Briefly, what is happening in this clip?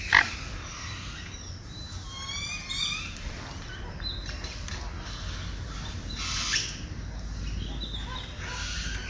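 Small songbirds chirping and singing intermittently.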